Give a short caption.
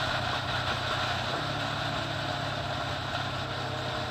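Motorcycle engine running under way, heard over a steady rush of wind and road noise, its pitch drifting up and down with the throttle.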